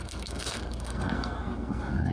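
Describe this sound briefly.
Foil Pokémon trading-card booster pack wrapper being torn open by hand.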